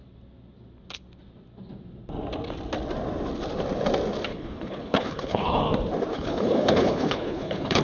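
Skateboard wheels rolling on rough asphalt, starting suddenly about two and a half seconds in, with sharp clacks of the board as a trick is popped and landed near the end.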